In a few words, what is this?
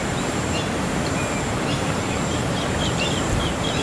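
bird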